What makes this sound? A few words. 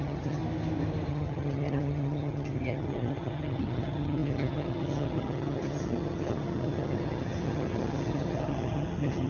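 bus engine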